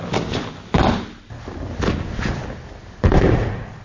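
Bare feet thudding onto foam training mats as a martial artist lands jump-spin kicks. Two loud thuds come about one second and about three seconds in, each with a short echo, and lighter foot thumps fall between them.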